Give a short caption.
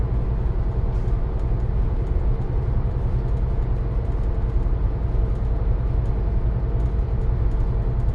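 Scania N250UD double-decker bus under way, its five-cylinder diesel engine running at a steady pace with a low rumble and road noise, heard inside the lower deck.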